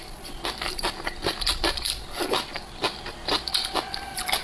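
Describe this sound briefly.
Close-miked chewing of cold-dressed tilapia fish-skin rolls, which are chewy and crisp.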